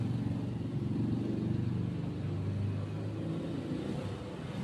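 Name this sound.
vehicle engine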